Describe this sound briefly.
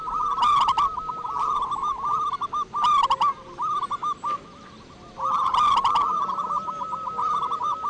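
Zebra dove (perkutut) cooing.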